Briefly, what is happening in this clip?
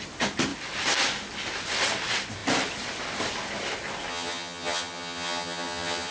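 Rustling and crinkling as a folded vinyl inflatable pony is pulled from a cloth drawstring bag and unfolded, with a few sharp knocks and clicks.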